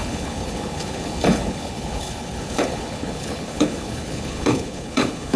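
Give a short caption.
Hand tools knocking and clicking against parts in a truck's engine bay, about six sharp strikes at uneven spacing.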